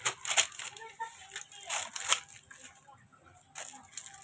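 Paper sheets and a small plastic parts bag being handled, rustling and crinkling in irregular bursts.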